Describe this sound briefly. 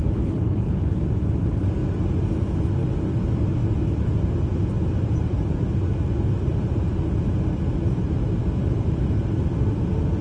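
Steady cabin roar of a Boeing 737 MAX 8 on approach, from its CFM LEAP-1B turbofan engines and the airflow over the fuselage, with a faint steady tone running through it.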